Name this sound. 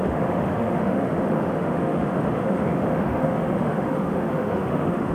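paramotor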